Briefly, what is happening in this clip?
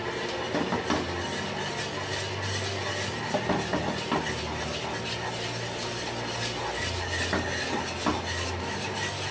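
Beaten egg and milk cooking in a nonstick frying pan as it is stirred into scrambled egg, with utensils scraping and tapping irregularly against the pan.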